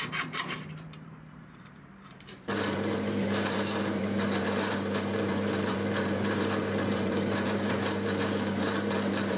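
Rapid hand-saw strokes on a clamped brass strip, then a drill press with a sanding drum starts up and runs steadily, with a hum and a gritty grinding as brass strips are sanded against the drum. The drill press cuts off suddenly near the end, leaving a few faint clicks.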